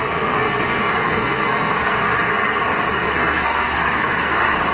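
HO-scale model diesel locomotives' sound-decoder engine sound running steadily as the train moves on the layout.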